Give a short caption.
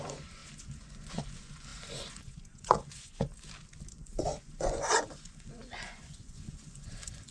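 Wooden stirrer knocking and scraping against a cooking pot at irregular intervals while thick millet-flour dhindo is stirred.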